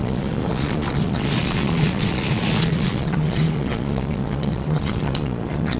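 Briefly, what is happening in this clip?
Close-miked chewing of a deli sub sandwich.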